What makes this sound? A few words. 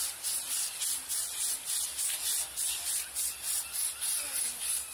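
scrubbing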